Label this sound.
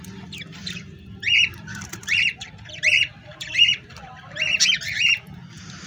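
parakeet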